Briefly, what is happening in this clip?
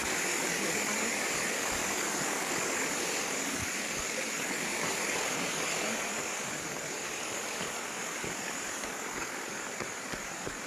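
Steady tropical forest ambience.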